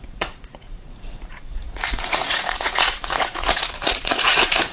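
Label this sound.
card pack wrapper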